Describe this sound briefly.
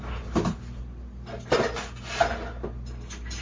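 Pots, pans and metal utensils clattering as cookware is rummaged out from a low kitchen cabinet.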